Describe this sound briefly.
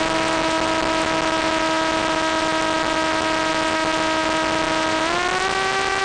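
Volantex Ranger EX's stock electric motor and propeller under throttle.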